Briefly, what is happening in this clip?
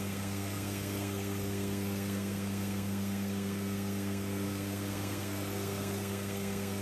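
Light propeller aircraft's engine and propeller running at a steady cruise, heard from inside the cockpit as a constant, even drone.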